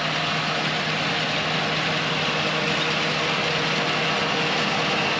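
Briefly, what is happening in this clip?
Tractor engine running steadily under load as it pulls a John Deere round baler through windrowed hay, with the baler's pickup and chamber working.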